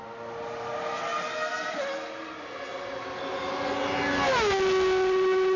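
Ferrari 333 SP sports prototype's V12 at high revs, passing close by at speed. The engine note climbs as it comes on, drops sharply as the car goes past about two-thirds of the way in, then holds steady and loud as it pulls away.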